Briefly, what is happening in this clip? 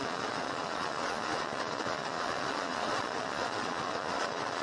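A small waterfall pouring down over smooth rock boulders: a loud, steady rush of water.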